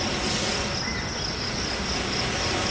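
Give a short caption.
Garden hose spray nozzle hissing steadily as it waters a raised garden bed, with a steady high-pitched insect trill behind it.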